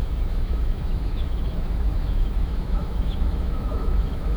新農街501巷, Yangmei Dist., Taoyuan City - Near the railroad tracks
Birds sound, train runs through, Traffic sound, The plane flew through, Near the railroad tracks
11 August 2017, 17:31